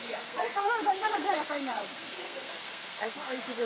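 People's voices talking in two short stretches, over a steady background hiss.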